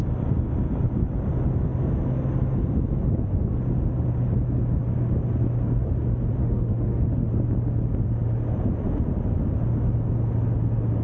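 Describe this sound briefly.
Suzuki GSX1250FA's inline-four engine running under way at steady road speed, its low note stepping up and down in pitch several times with throttle and gear changes, over a steady rush of wind and road noise.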